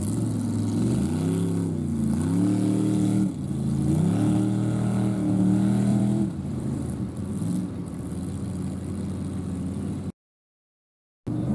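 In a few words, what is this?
truck engine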